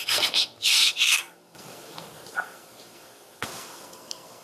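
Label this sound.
knife cutting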